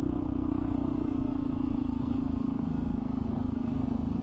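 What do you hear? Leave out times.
Honda CT125's single-cylinder engine running steadily at trail-riding speed on a dirt track, its pitch drifting only a little, with clatter from the bike over the rough surface.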